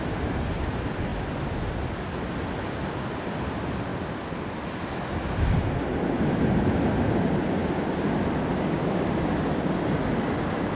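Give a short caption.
Ocean surf washing onto a beach, a steady rush of breaking waves that swells louder a few times, with wind buffeting the microphone.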